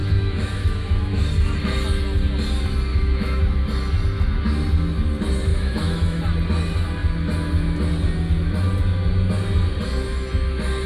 Ketagalan Boulevard, Zhongzheng District, Taipei City - cheering
Rock band, The scene of protests, People cheering, Nearby streets are packed with all the people participating in the protest, The number of people participating in protests over Half a million
Binaural recordings, Sony PCM D100 + Soundman OKM II